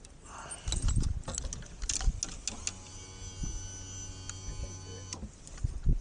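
Fishing lure and hooks clicking and rattling as the hook is worked out of a bass's mouth. Then a small electric motor hums steadily for a couple of seconds and stops.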